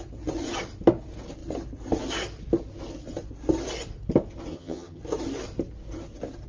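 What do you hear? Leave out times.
Hand plane shaving an old weathered wooden board.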